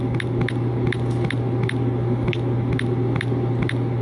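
Taps on a phone's touchscreen keyboard while a word is typed: about a dozen short, light clicks at an uneven pace, roughly three a second, over a steady low hum.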